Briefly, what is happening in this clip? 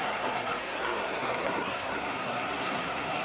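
A railroad snow plow train passing close by: the diesel locomotive's engine rumbles while steel wheels squeal in several high, wavering tones, with a few irregular clanks.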